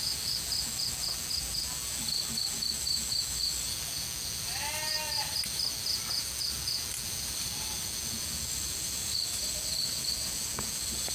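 Insects chirping in a steady rhythm of high pulses, about five a second, in runs with short gaps, over a thin continuous high buzz. About four and a half seconds in there is one brief pitched call.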